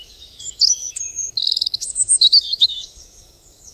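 Birds chirping and whistling in quick high notes that slide up and down, with a fast trill about one and a half seconds in, fading near the end.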